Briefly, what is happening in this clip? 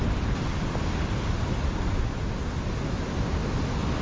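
Stormy ocean surf washing steadily with wind, a dense unbroken noise heaviest in the low end.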